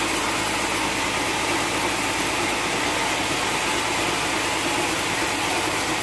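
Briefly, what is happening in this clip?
Log band saw running steadily as it rips a long, dry, hard timber beam lengthwise, a loud, unbroken machine noise.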